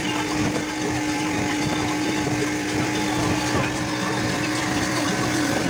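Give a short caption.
Speedboat's outboard motor running steadily at speed, a constant drone with one steady tone, heard from under the boat's canopy.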